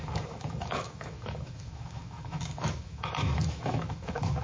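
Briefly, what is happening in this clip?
Irregular clicks, light knocks and rustles of electrical wires and wire connectors being folded into a plastic electrical box as a duplex outlet is pushed in by hand.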